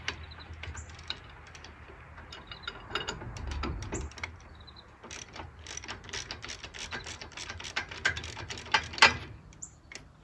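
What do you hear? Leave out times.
Socket ratchet clicking in short quick runs as bolts are turned, with clinks of metal tools.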